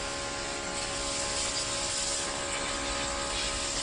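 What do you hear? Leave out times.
Baseus cordless electric pressure washer running, its pump motor humming steadily under the hiss of the high-pressure water jet on the car.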